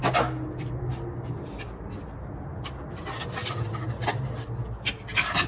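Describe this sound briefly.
Paper handling: a small card envelope and folded cards being opened and shifted in the hands, with short rustles and crisp taps.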